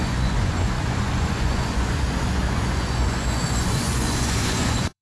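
Vector 450 VTOL model aircraft's electric motors and propellers running in flight, a faint high whine over steady wind rumble on the microphone, growing brighter toward the end. The sound cuts off abruptly about five seconds in.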